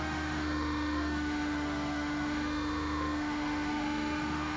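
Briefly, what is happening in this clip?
A Detroit Diesel 12V71 two-stroke V12 diesel in a standby generator set is started by the panel switch: a click.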